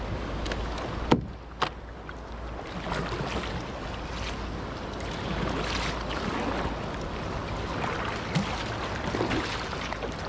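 Double-bladed kayak paddle strokes splashing in choppy sea water, with wind buffeting the microphone. A sharp knock about a second in.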